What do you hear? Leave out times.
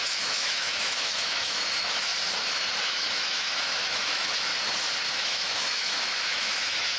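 Union Pacific 844, a 4-8-4 steam locomotive standing still, hissing steam steadily and loudly.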